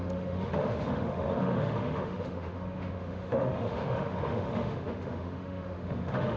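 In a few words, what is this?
excavator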